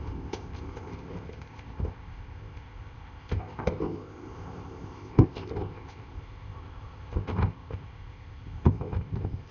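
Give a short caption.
Freightliner Econic McNeilus rear-loader garbage truck running at the curb with a steady engine hum.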